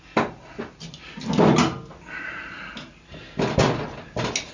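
Sharp metal knocks and clunks as a microwave oven transformer is handled and set down on a metal bench top, with a short scrape of a hand file against it about halfway through. The filing is done to check whether the windings are aluminum or copper.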